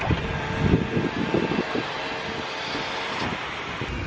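A vehicle engine running close by, with a few knocks from the camera being handled and turned.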